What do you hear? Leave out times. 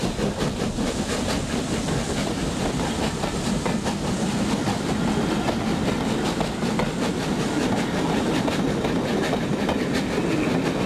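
Two steam locomotives double-heading, LMS 4F 0-6-0 No. 44422 and Jubilee 4-6-0 No. 5690 Leander, working a train past with a hiss of steam and their exhaust beats coming louder and quicker as they draw near.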